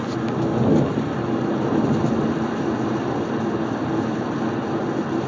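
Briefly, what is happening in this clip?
Steady road noise of a moving car heard from inside.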